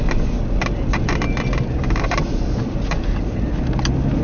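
Vehicle driving slowly, a steady low road-and-engine rumble with scattered irregular clicks and rattles. It cuts off abruptly near the end.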